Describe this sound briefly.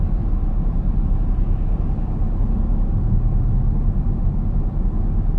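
Car driving, with a steady low engine and road rumble that eases to a quieter, even idle as the car slows and stops.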